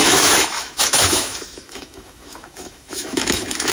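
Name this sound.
packing stuffing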